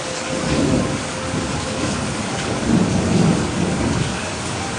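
Steady rain with low rumbles of thunder, swelling about a second in and again around three seconds in.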